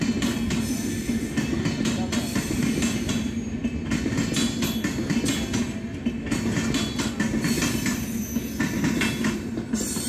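Indian Railways Humsafar Express passenger coaches rolling past in a steady rumble, with quick clicks of the wheels running over rail joints.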